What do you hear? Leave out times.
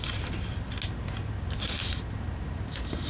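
A sheet of origami paper being folded and creased by hand: short rustles and crinkles in bursts, with a few sharp ticks as the fold is pressed flat.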